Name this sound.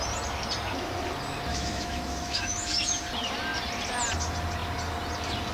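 bird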